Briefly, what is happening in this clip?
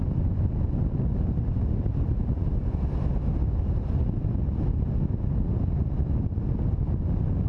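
Wind rushing over a GoPro Hero3's microphone, mixed with engine and road noise, as a cruiser-style motorcycle rides along at a steady speed: a constant low rumble that never changes pace.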